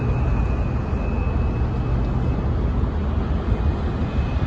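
Steady low rumble of a large container ship's engines passing close by, with a faint steady high whine above it.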